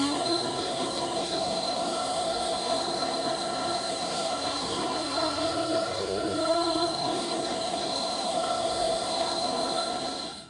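Router in a router table spinning up and running steadily with a roundover bit, held at a constant pitch while the corners of a wooden box are rounded over in shallow passes. It winds down about ten and a half seconds in.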